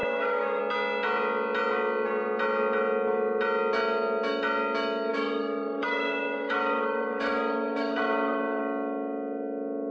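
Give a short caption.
Bronze church bells struck in quick succession by their clappers, played from a bellringer's keyboard in the belfry, a fast rhythmic ringing of several notes.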